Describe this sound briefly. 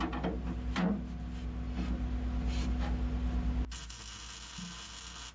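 Steel parts scraping and knocking as a metal mounting plate is worked into place by hand, several short strokes over a steady low hum.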